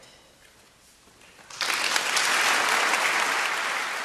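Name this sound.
audience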